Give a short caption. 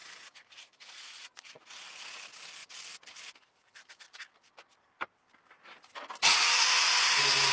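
Short, irregular scraping and sanding strokes on wood.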